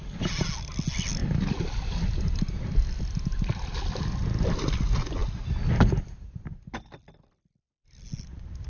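Spinning reel being cranked while a hooked bass is fought on a spinning rod: quick clicking, rattling turns of the reel and line and rod handling, with a splash of the fish thrashing at the surface about three and a half seconds in. The sound drops away briefly near the end.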